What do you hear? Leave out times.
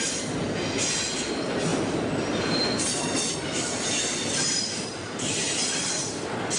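Double-stack container train of well cars rolling past: a continuous rumble and rattle of the cars, with the steel wheels squealing in high, shifting tones throughout.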